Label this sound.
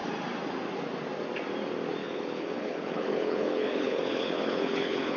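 engine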